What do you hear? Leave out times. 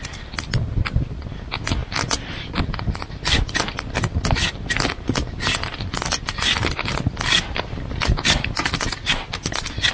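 Large Yakut knife carving a round of wood.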